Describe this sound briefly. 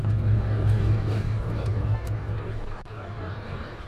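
Sportfishing boat's engine running with a steady low drone, heard on deck under a hiss of wind and water.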